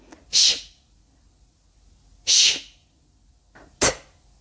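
A woman's voice pronouncing isolated Polish consonant sounds: a voiceless hiss, said twice about two seconds apart, then a short sharp burst like a plosive consonant near the end.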